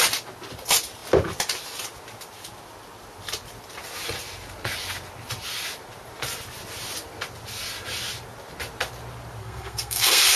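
Masking tape ripped off the roll in a loud rasp, then hands pressing and rubbing tape and a sheet of sandpaper flat onto a workbench, with a couple of knocks. Near the end another strip of tape is pulled off the roll with a second loud rasp.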